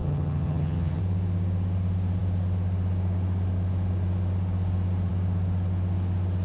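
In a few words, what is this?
diesel engine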